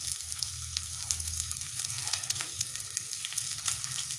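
Chopped onions sizzling in hot oil in a frying pan, a steady hiss with many small crackles as their moisture spits.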